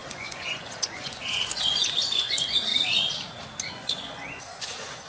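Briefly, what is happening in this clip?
Small birds chirping repeatedly over the steady sizzle of a malpua deep-frying in hot oil in a wok.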